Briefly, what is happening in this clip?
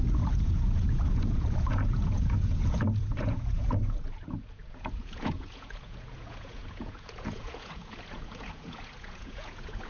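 River water rippling and lapping against a kayak's hull as it moves downstream, with many small, irregular splashes.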